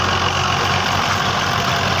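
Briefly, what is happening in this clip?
Fiat 640 tractor's four-cylinder diesel engine running steadily while it pulls a tillage implement through the soil.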